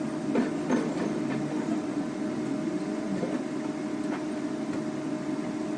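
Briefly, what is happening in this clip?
Small oxy-fuel welding torch flame hissing steadily with a low hum as lead sheet is welded.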